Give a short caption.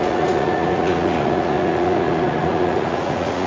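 Interior of a MAN NL323F A22 city bus on the move: the drivetrain's running hum and road noise, with a few light ticks from the cabin.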